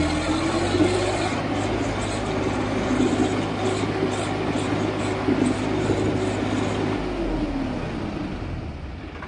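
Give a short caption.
Swaraj 744 XT tractor's diesel engine revved hard under heavy load while towing a stuck truck.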